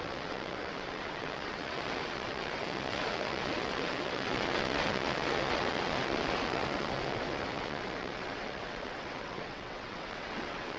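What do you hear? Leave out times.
Sea waves washing.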